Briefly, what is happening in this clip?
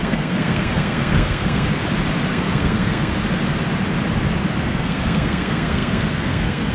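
Steady rush of small surf breaking and washing up a sandy beach, with wind on the microphone adding a low rumble.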